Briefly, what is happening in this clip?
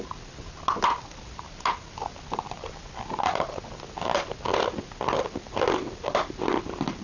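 Lumps of white chalk being bitten and chewed: a fast, loud run of crunches.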